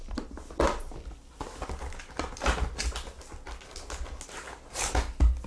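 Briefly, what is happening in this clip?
Hard plastic graded-card slabs being handled and set down on a desk: scattered light clicks and knocks.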